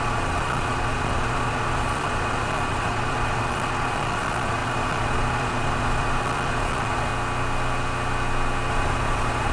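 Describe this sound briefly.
Steady electrical hum and hiss from the recording setup, with several fixed steady tones and a faint pulsing low drone.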